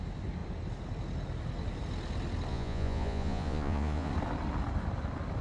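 Street noise of a motor vehicle passing on a cobblestone street, its sound swelling to a peak around the middle and easing off toward the end.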